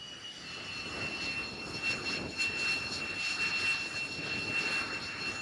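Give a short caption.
Jet aircraft engines running: a steady high turbine whine over a low rumble. The whine's pitch and loudness shift several times.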